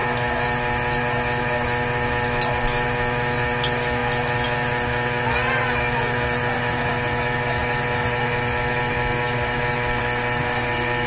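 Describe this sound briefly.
Steady electrical hum made of several even, unchanging tones, with a few faint sharp clicks scattered through it.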